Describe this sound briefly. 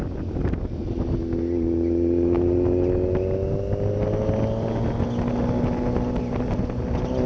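Yamaha XJR1300's inline-four engine heard from the saddle over steady wind noise.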